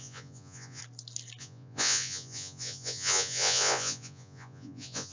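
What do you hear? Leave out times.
Foil wrapper of a hockey trading-card pack being torn open and crinkled by hand, in two spells of crackling.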